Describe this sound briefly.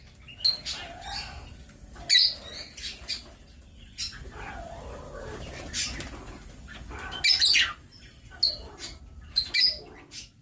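Flock of lovebirds chirping: many short, shrill chirps scattered through.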